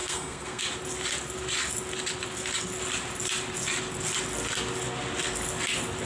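A hand-twisted pepper mill grinding peppercorns, with irregular sharp clicks and crunches about twice a second. A faint steady hum runs underneath.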